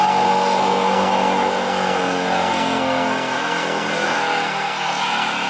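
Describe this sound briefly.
A 1979 Ford F-250's gas engine running hard at high revs under full load, pulling a weight-transfer sled.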